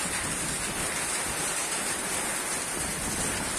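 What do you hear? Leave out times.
Heavy rain pouring steadily onto flooded ground, with strong gusting wind.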